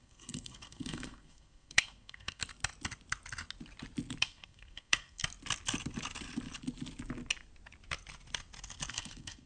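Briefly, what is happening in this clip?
Utility-knife blade cutting and shaving an old, dry bar of vintage soap: crisp crunching and crackling in repeated strokes, each a cluster of sharp clicks, with short pauses between.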